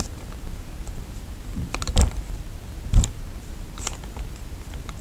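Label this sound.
camera handling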